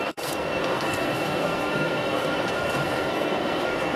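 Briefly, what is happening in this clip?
Running noise inside the carriage of a moving electric passenger train.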